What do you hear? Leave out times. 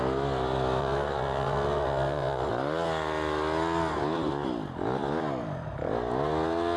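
Dirt bike engine running at a steady idle.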